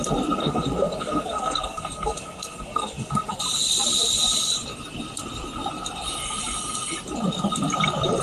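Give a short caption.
Scuba diver breathing on a regulator, played at double speed: hissing inhalations through the demand valve alternate with rushes of exhaled bubbles over several breaths. A faint steady whine runs underneath.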